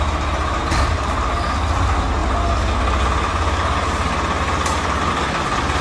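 Swaraj 855 tractor's three-cylinder diesel engine running at a steady idle, a low even chug as the tractor moves slowly forward.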